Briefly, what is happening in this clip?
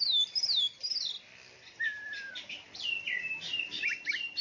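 Oriental magpie-robin singing: long, rapid runs of varied whistled and chattering notes, broken by a few short pauses.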